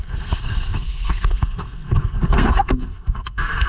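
Gusty wind buffeting an action camera's microphone as a low, uneven rumble, with irregular knocks and rubs from fingers handling the camera.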